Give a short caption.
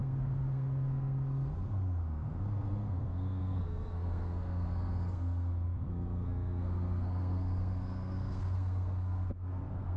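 Turbocharged Infiniti G35's VQ35DE V6 heard from inside the cabin while driving on the freeway: a steady engine drone, its pitch shifting a few times.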